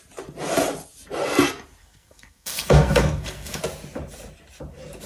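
Something being handled: two short rubbing or sliding sounds, then a solid thud about three seconds in that fades away.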